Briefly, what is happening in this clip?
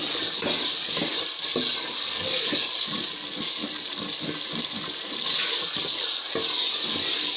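Potatoes and onion-tomato masala sizzling as they fry in a metal pot, stirred with a wooden spoon that scrapes and knocks against the pot at irregular moments.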